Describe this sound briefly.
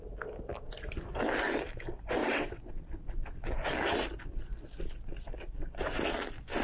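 Close-miked eating of braised meat on the bone: biting, tearing and chewing with wet mouth noises.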